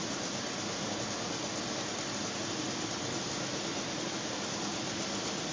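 Steady rumble of heavy diesel truck engines running, with an even hiss over it and no breaks.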